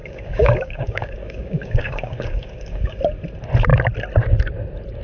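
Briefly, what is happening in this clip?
Seawater sloshing and gurgling around an action camera bobbing at the surface, dipping under and coming back up, with irregular small splashes and knocks of water against the housing over a low, muffled underwater rumble.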